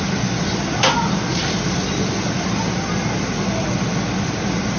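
Steady rush and hum of a pot of lentils boiling on a gas stove, with one sharp click about a second in.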